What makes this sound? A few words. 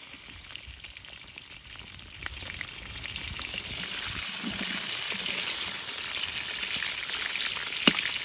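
frying food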